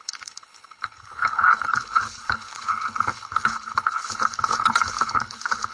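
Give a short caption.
Airsoft guns firing in rapid bursts.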